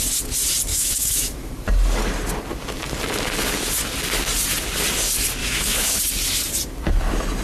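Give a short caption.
Hands slowly squeezing and crushing cornstarch-topped gym chalk powder, which crunches and squeaks under the pressure.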